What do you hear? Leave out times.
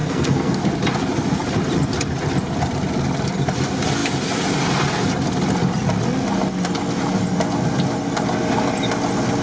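An off-road 4x4's engine heard from inside the cab, running under load as it drives over rough ground, with the revs rising and falling.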